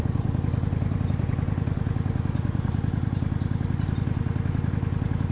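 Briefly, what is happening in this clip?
Cruiser motorcycle's engine idling steadily while the bike stands still.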